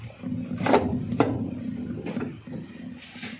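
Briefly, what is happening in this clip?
Water trickling and splashing from the inlet of an LG top-load washing machine into its drum, still flowing in although the machine is switched off.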